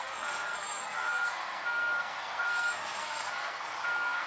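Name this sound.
back-up alarm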